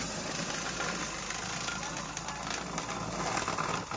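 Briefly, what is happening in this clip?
Electric ice shaver running and shaving a block of ice.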